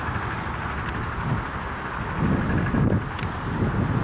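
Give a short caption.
Outdoor background hiss with wind gusting on the microphone several times.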